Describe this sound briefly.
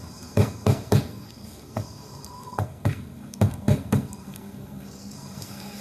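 Upturned flan mold knocked sharply against a paper plate on a table, to loosen the flan so it drops out. Two runs of quick knocks.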